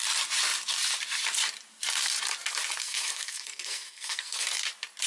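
Foil-lined freeze-dried meal pouches crinkling as they are handled and put down, in two bouts with a short pause about one and a half seconds in.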